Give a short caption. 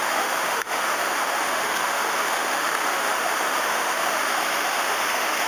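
The Bagnolo torrent's small cascades rushing and splashing down a rocky channel, a steady, loud rush of falling water.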